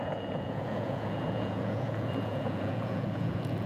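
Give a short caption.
Several racing jet skis' engines running hard together, their pitch rising and falling as they accelerate and turn.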